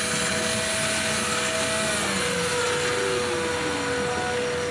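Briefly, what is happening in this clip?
Syringe drive motor of a Reefbot automated reef water tester, drawing liquid up into the syringe.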